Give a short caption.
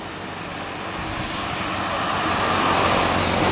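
A minivan driving past on a road.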